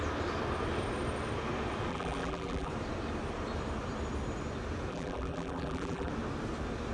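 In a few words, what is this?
train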